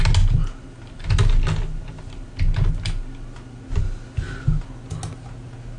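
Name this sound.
computer keyboard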